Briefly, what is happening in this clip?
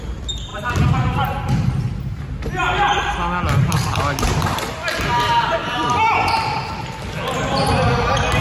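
Basketball bouncing on a wooden gym court with sharp knocks through the play, under voices calling out during a game.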